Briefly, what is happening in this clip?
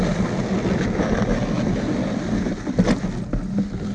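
Steady rushing rumble of a dog-drawn rig running over packed snow, with wind on the microphone.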